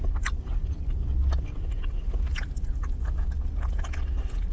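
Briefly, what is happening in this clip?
Close-up mouth sounds of someone chewing and gnawing roasted chicken off the bone.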